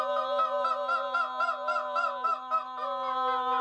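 A woman singing with quick warbling ornaments, about three a second, over a steady held drone; her line slides down to a lower held note a little past halfway.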